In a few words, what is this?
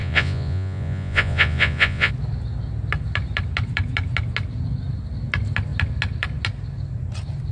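mallet and chisel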